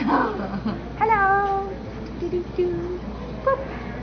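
A person's high-pitched voice: one drawn-out call about a second in that slides down and then holds, followed by a few shorter notes.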